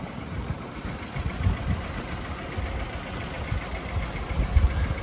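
Storm wind buffeting the phone's microphone in irregular low rumbling gusts, over a faint steady hiss of wind.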